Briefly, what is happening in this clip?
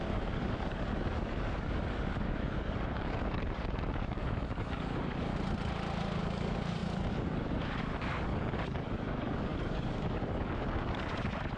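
Super kart engine running loud, its pitch rising and falling with the throttle.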